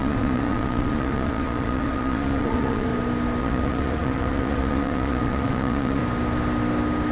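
Room tone: a steady electrical hum with a faint even hiss beneath it.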